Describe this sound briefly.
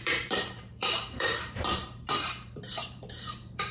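Spatula knocking and scraping against a mixing bowl while a wet zucchini mixture is scraped out into a glass baking dish.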